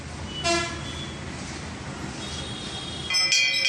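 A short horn-like toot about a second in, over a low background rumble. Near the end a brass temple bell starts ringing loudly, struck rapidly again and again.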